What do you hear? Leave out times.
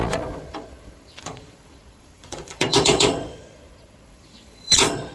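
A masked lovebird's feet pattering quickly over a plastic surface: three runs of rapid light taps.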